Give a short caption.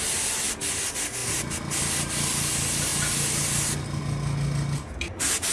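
Copic airbrush spraying ink from a Copic Sketch marker: a few short puffs of air.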